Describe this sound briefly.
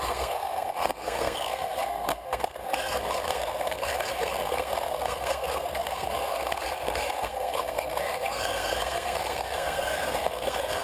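Onboard sound of a Losi radio-controlled off-road buggy running laps on a dirt track: a steady, loud whirr of drivetrain and tyres heard from a camera mounted on the car. A few sharp knocks break it, with brief dips in the running noise.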